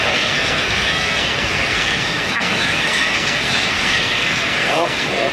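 Puffin colony ambience: a steady background hiss with seabirds calling now and then, the calls growing more frequent near the end, and a single sharp tap about two and a half seconds in.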